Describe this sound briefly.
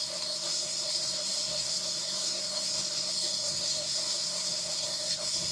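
Small CNC mill's high-speed spindle running with a steady, high-pitched whine while engraving graduation lines into an aluminium lathe dial.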